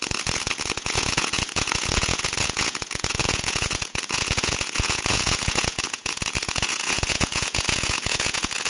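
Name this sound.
firework fountain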